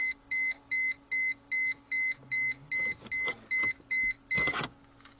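Mercedes-Benz W210 E-Class instrument-cluster warning chime beeping rapidly, about two and a half short beeps a second, then stopping near the end, over a faint steady low hum.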